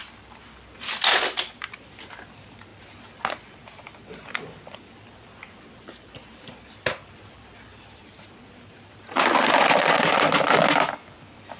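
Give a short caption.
Hands handling plastic-wrapped candy packets and hard plastic stationery boxes: bursts of wrapper crinkling.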